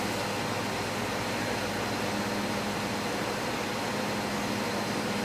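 Steady background hum and hiss of the room, with faint steady low tones and nothing else happening.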